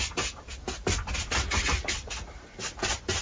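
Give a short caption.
Wide flat brush scrubbing thin oil paint onto canvas.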